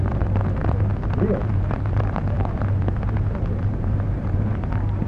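Rain falling steadily on a flooded street, a dense patter of drops over a low steady hum, with a brief distant voice about one and a half seconds in.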